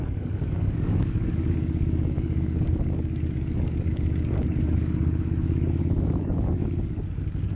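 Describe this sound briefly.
Motorcycle engine running steadily under way.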